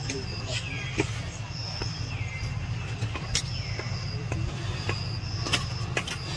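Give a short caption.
Outdoor wildlife ambience.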